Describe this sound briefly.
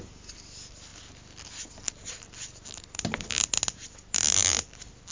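Close handling of a briar tobacco pipe: a few soft clicks.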